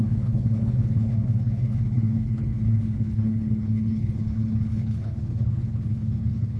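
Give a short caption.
Dodge Challenger's 392 HEMI V8 running steadily, a low even engine and exhaust drone.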